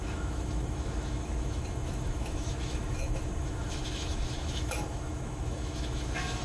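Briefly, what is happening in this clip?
Scattered light metallic clicks and ticks of a new cotter pin being fitted through a castle nut on a steering tie rod end and worked with tools, over a steady low hum.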